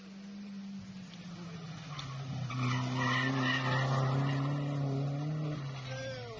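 A slalom competition car running the course, its engine at steady revs growing louder as it comes close and loudest about three to five seconds in, with its tyres squealing through a turn, then fading.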